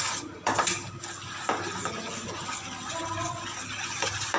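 A metal spoon stirring thin malpua batter in a steel bowl: a soft, steady scraping with several sharp clinks of the spoon against the bowl.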